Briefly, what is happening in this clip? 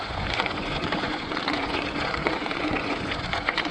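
Bicycle tyres rolling over a loose gravel trail: a steady, dense crackle and crunch of small stones, with a faint low hum underneath.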